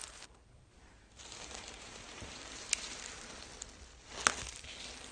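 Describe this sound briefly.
Hands poking, squishing and stretching a snow fizz slime mixed with soft clay, giving a crackly hiss broken by sharp clicks.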